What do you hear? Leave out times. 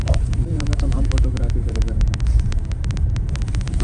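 Car interior while driving on a rough forest road: a steady low rumble of tyres and engine in the cabin.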